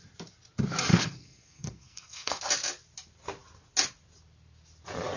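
Scattered light clicks and taps of a plastic model boxcar body shell and scrub brush being handled and set down on a ledge, the sharpest click about three and a half seconds in.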